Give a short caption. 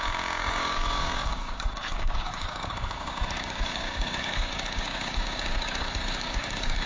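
Polini-tuned Piaggio Ciao moped's small two-stroke engine running under way, its pitch rising and falling with the throttle, with scattered knocks and jolts from the ride.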